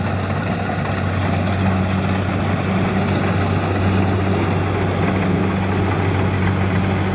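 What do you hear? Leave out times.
Kubota DC-70 Plus rice combine harvester working in the crop: its diesel engine runs steadily over the clatter of the cutting and threshing gear.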